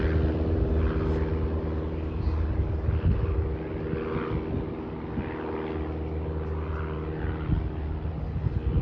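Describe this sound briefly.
Single-engine propeller plane climbing out after take-off.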